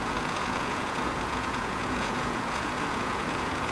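Bunsen burner flame running with a steady, even hiss.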